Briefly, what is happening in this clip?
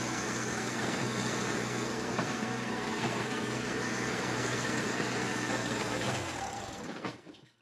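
TYM T264 compact tractor's diesel engine running steadily under load, driving a 5-foot PTO rotary tiller through wet, root-filled soil. It is a heavy load for a 24.8 horsepower tractor with about 20 horsepower at the PTO.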